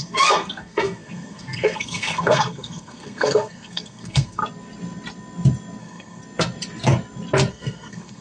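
Water dripping and splashing off a freshly rinsed raw duck as it is turned and lifted in a stainless steel sink, with irregular wet knocks of the bird against the sink; the strongest come near the end.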